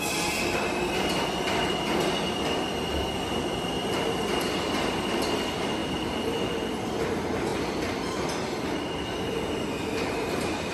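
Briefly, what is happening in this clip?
New York City subway trains running past on the track, a steady loud rumble of steel wheels on rail.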